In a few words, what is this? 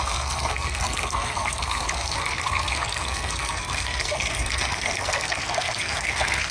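water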